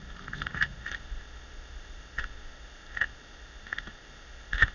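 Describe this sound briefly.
Irregular sharp clicks and light knocks.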